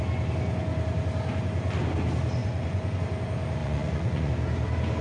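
A steady low mechanical hum with a fast flutter and a faint steady whine above it. A few faint taps of chalk on a blackboard sound as small cells are drawn.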